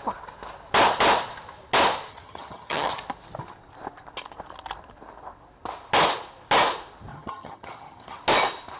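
CZ pistol firing about eight shots at close range, in quick pairs and singles with pauses while the shooter moves between firing positions.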